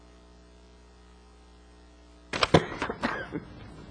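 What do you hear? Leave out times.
Steady electrical mains hum on a quiet audio feed.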